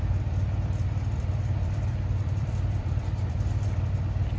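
A steady low rumbling hum, even throughout, with no other clear sound standing out.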